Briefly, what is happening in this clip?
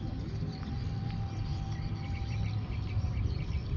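Insects and birds chirping over a steady low rumble.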